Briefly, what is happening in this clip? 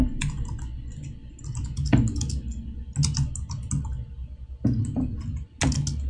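Typing on a computer keyboard.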